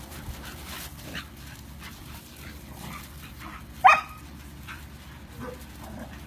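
Dogs at play, with one loud, short bark about halfway through and a few faint dog calls before and after it.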